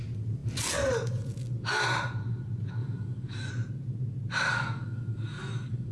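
A young woman gasps sharply about a second in, then breathes hard in a run of short, ragged breaths about one a second, over a steady low hum.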